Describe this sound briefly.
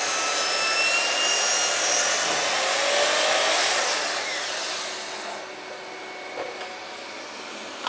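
Bosch GCM 12SDE sliding mitre saw running and cutting a 45-degree chamfer in birch plywood.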